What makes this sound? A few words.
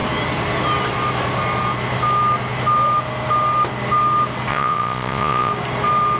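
reversing alarm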